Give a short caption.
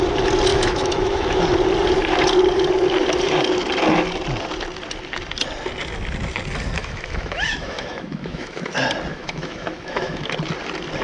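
Mountain bike rolling fast down a dirt trail: a steady hum and low rumble with scattered clicks and rattles over the rough ground.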